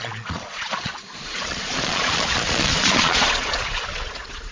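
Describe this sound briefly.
Scattered knocks and clunks of gear on the boat.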